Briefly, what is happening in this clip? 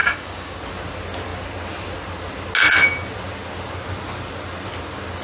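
A few sharp clinks of a utensil knocking against a pan as chopped almonds and cashews go into simmering milk.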